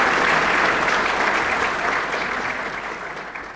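Audience applauding a talk, the clapping dying away gradually over the last couple of seconds.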